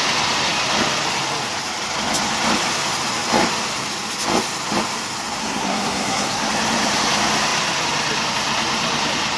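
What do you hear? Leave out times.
Tatra 6x6 trial truck's engine running close by as the truck crawls past over rough ground.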